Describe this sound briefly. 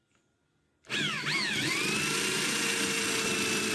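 Electric drill spinning a wooden stick as it is forced through a blade cutter in a wooden block, shaving it into a round dowel. The drill spins up with a rising whine and runs steadily with a high whine over a noisy shaving sound.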